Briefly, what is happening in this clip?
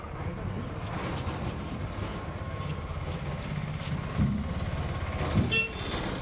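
Men's voices calling to one another as they heave a heavy load, over a steady low rumble of a vehicle engine.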